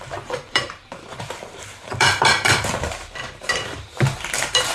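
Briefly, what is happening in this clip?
Metal cutlery clinking and scraping against ceramic bowls and plates.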